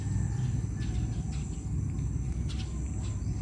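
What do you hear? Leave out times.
Outdoor ambience: insects calling steadily at a high pitch over a low rumble, with a few faint clicks.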